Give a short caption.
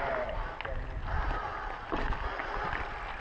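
Mountain bike descending a dirt singletrack: tyres on dirt and a steady wind rush on the microphone, with the bike rattling and knocking over roots and bumps.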